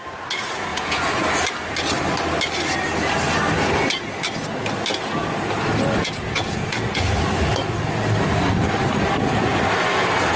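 Metal wok ladle clanking and scraping against a steel wok as food is stir-fried, in irregular sharp clinks, several of them loud.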